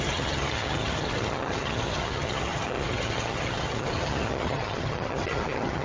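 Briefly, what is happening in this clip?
Wooden fork scraping fried vegetables from one metal frying pan into another, with a few sharp clicks of utensil and pan.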